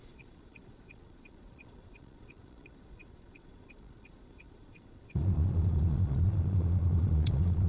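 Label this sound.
vehicle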